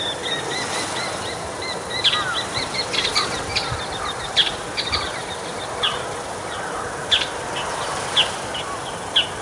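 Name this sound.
crows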